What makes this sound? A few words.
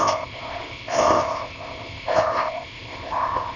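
person eating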